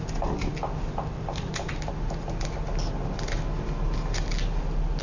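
Small knife cutting and prying seeds out of a halved green fruit: irregular crisp clicks and cracks, about three a second, with a cluster of sharper ones near the end.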